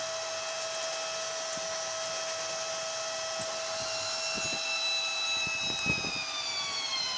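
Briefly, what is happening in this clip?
Electric drive of a Citymobil2 automated shuttle whining steadily, heard from inside the cabin.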